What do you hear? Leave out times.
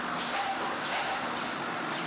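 Biscuit feeder and press of a chocolate depositor line running: a steady machine hum under constant noise, with frequent sharp clicks and knocks of the mechanism at an uneven pace.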